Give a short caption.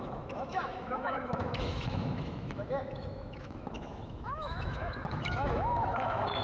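Indoor volleyball rally: the ball is struck by hands and forearms several times.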